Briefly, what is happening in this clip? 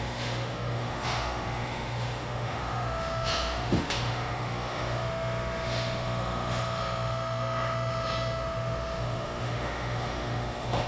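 Electric hair clippers running with a steady buzz as they shave a head down to stubble, with a few short, sharper noises now and then.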